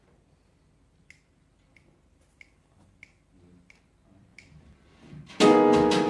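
Six evenly spaced finger snaps, a little under two a second, counting off the tempo; then near the end the jazz trio comes in together loudly on grand piano, double bass and drums.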